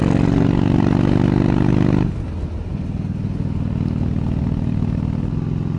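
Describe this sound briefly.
Three motorcycles heard in turn, each running at speed. First a Harley-Davidson Nightster 1200 V-twin with Cycle Shack mufflers.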